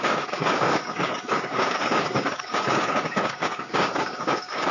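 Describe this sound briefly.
Sacks of plastic scrap rustling and crackling as they are handled and thrown up into a truck, with irregular knocks, over a steady high-pitched hum.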